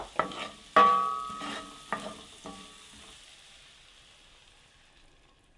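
Shallot, garlic and herbs sizzling in butter in a cast iron skillet while a wooden spatula stirs and knocks against the pan, one knock about half a second in ringing briefly. The sizzle fades away over the second half.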